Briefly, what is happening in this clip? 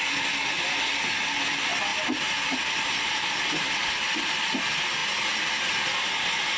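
Large sawmill band saw running, its blade cutting lengthwise through a wooden slab with a steady hiss.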